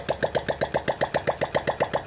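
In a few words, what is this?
motorcycle engine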